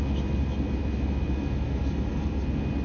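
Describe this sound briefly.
Airbus A320 cabin noise during the climb after takeoff: a steady low engine and airflow rumble heard from inside the cabin, with a few faint, steady whining tones over it.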